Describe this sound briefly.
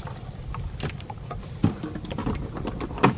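Irregular knocks and clatter in a small wooden paddle boat as crab traps are hauled and handled aboard, over a steady low rumble of water.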